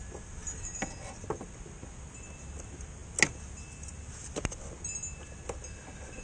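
Scattered small metal clicks and clinks of bent needle-nose pliers working a hose clamp onto a hose, the sharpest click about three and a half seconds in.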